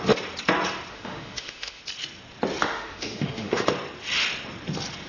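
Deburring blade of a tubing cutter scraping the inside edge of freshly cut copper tubing, in short irregular scrapes and clicks of metal on metal. The burr is being taken off the cut end so the joint can be cleaned and soldered.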